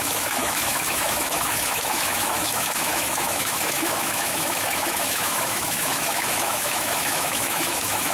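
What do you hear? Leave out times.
Water pouring steadily onto the blades of a waterwheel: a continuous rush of falling water with fine splashing and trickling, even throughout.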